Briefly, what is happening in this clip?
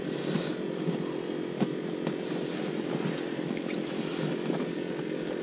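A steady low mechanical hum, with a few faint clicks as a pair of forceps is handled at a hooked fish's mouth.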